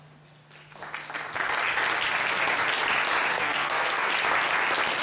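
Audience applauding: the clapping starts about a second in and quickly builds to a full, steady applause.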